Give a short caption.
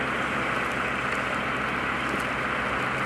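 Fire-truck engines running steadily, a continuous mechanical drone.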